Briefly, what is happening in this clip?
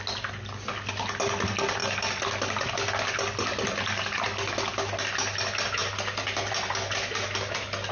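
A fork beating eggs, sugar, oil, melted butter and yogurt in a glass bowl. A few scattered clinks come first.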